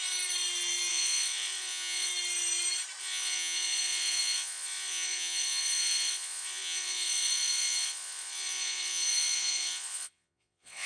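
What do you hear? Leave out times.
DeWalt 20-volt brushless cordless die grinder running at speed with a small rotary burr grinding into a metal handwheel's hub. It is a steady high whine whose pitch sags slightly as the bit bites, with several short drops as the tool is eased off the work.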